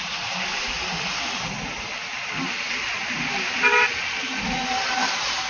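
Steady road and tyre noise of a car driving on a wet road, with one short vehicle horn toot about three and a half seconds in.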